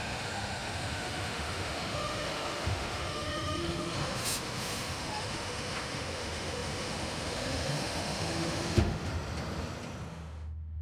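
Rear-loader garbage truck running, its engine and packer hydraulics making a steady mechanical noise with a gliding whine. A short burst of air hiss comes about four seconds in. The truck starts to move off before the sound cuts off near the end.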